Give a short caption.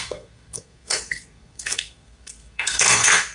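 Green slime being taken out of a small round container with a plastic utensil and by hand: handling clatter, scraping and slime noises in about five short bursts.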